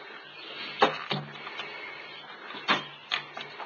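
Clicks and knocks of milking-machine parts being handled as hoses and the pulsator are taken off a stainless steel milk bucket lid: a couple of sharp knocks about a second in and a few more near the end.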